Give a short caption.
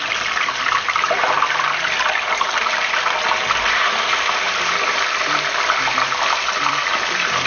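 Whole marinated chicken deep-frying in a wok of hot oil, sizzling and crackling steadily.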